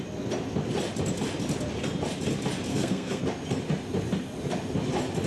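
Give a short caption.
Passenger coaches of a train rolling past close by. The wheels give a continuous rumble and a dense run of clicks and clatter over the rail joints, starting abruptly.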